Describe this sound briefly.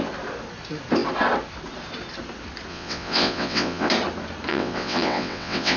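Irregular clicks and knocks from hands working on the underside of a 2019 Dodge Charger's raised trunk lid: plastic trim pieces and clips being pushed and tapped into place.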